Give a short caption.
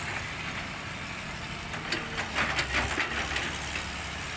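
Caterpillar crawler excavator working: its diesel engine runs as a steady low drone.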